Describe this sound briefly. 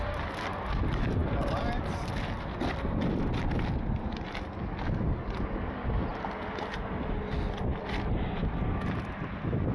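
A truck engine running with a steady hum, over noisy outdoor handling and scraping sounds.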